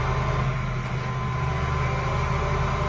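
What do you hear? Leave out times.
Excavator-mounted hydraulic vibratory pile driver running as it drives a pile: a steady, heavy low drone with a constant whine above it.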